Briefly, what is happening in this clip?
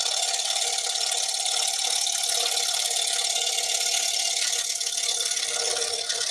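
Scroll saw cutting thin wood.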